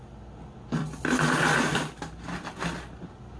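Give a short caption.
Handling noise from plastic fishbowl kit parts and airline tubing: about half a dozen short bursts of rustling and scraping.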